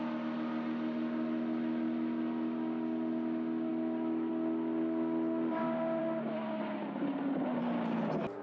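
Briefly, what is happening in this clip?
Racing Judd GV4 4.0-litre V10 engine of a Dallara SP1 prototype at high revs.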